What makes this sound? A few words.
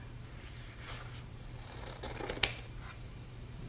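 elastic band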